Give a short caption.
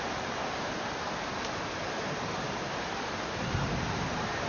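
Steady background hiss of the room and sound system.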